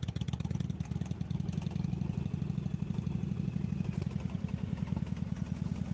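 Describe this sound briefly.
Air-cooled V-twin cruiser motorcycle engine idling steadily.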